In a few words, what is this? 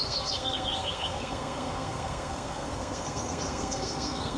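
bird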